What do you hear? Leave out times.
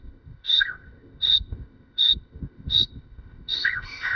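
Grey francolin calling.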